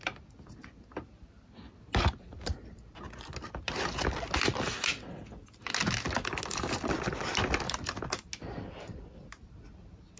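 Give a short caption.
Cardboard display boxes of diecast model cars being handled. Scattered light clicks and taps.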